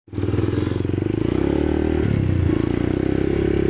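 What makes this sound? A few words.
motorcycle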